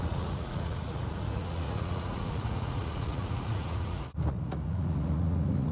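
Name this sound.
car engine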